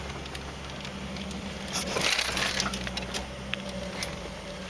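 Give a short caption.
Jeep Cherokee's engine pulling steadily at low speed up a steep, rocky off-road hill, heard from inside the cab. Frequent light rattles and jangling, with a few sharper knocks as the truck goes over rocks.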